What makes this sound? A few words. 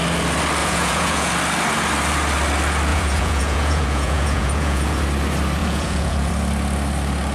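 truck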